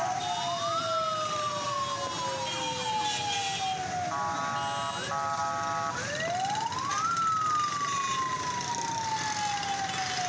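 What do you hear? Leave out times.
Vehicle siren wailing over and over.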